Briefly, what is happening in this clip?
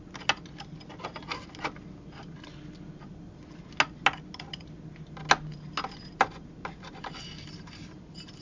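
Irregular light clicks and taps of a thin metal plate and RCA plugs knocking against each other and the turntable chassis while being handled, over a faint low hum.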